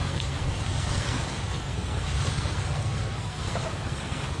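Wind buffeting the microphone, a steady low rumble over a faint even hiss of shoreline air and water.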